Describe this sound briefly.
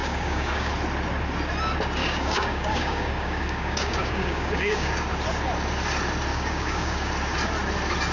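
A steady low engine rumble, like a heavy vehicle idling, runs throughout.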